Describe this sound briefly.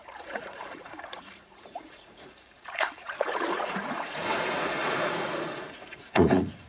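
Kayak paddle strokes: water splashing and trickling off the paddle blades.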